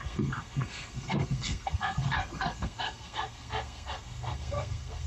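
Schnauzer dog panting in a quick run of short breaths, about three a second, trailing off after about four seconds. A couple of low thumps come in the first second and a half.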